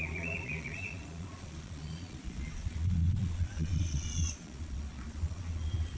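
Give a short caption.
Wild birds calling.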